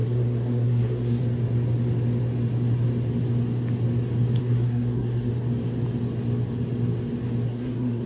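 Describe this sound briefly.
Plastic-wrapped Mini Brands capsule balls being handled.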